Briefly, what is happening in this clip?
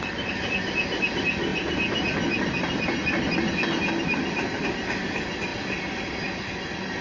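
Coal train cars rolling past at close range, a continuous rumble of steel wheels on the rails.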